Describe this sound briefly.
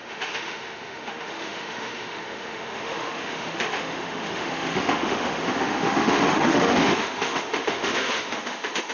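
New York City subway train of R68A cars arriving.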